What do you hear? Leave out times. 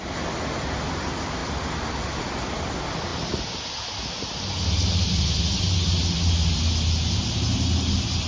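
Outdoor street ambience: a steady hiss of road traffic with wind buffeting the microphone.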